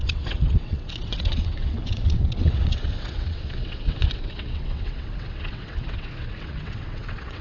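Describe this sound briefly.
Riding a bicycle along a trail.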